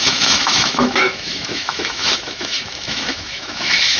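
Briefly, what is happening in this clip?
A plastic shopping bag and small goods being handled: rustling with a few sharp clicks and knocks.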